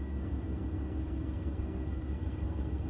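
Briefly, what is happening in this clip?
Heavy logging machine's diesel engine idling steadily, heard from inside its cab.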